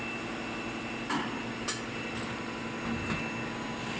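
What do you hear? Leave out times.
CNC roll bending machine running with a steady hum and a faint high whine as its rollers feed an aluminium profile strip round into an oval.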